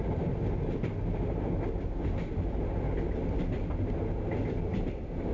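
Steady rumble of a moving passenger train heard inside the carriage, with a few faint irregular clicks from the wheels and car.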